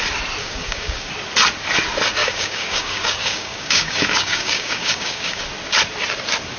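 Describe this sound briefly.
Spade digging into a pile of sand and soil: a quiet stretch.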